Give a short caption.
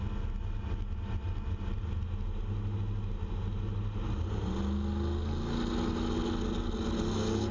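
Turbocharged 383 LT1 V8 idling steadily in the drag truck.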